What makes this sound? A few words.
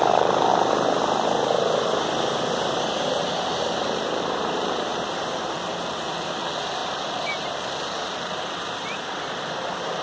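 traffic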